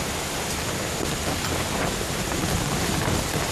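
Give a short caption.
Field insects calling outdoors.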